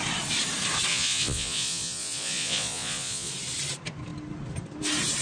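High-pressure spray hissing steadily, of the kind used to clean or paint engine parts during an engine restoration. It drops out briefly about four seconds in, then carries on.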